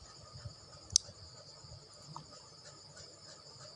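Insects chirping steadily and shrilly in the background, with a single sharp click about a second in and faint rustling as fabric is handled.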